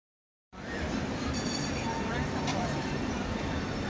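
Outdoor city street sound: a steady traffic rumble with people's voices in the background, cutting in just under a second in.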